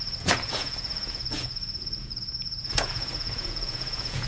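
Insects chirping in a steady, fast-pulsing high trill, with two sharp clicks, one about half a second in and one about three seconds in, and a soft low thump near the end.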